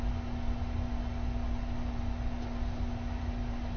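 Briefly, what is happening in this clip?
Steady electric machinery hum in a workshop: one constant low tone over a rough rumble, with no change in pitch.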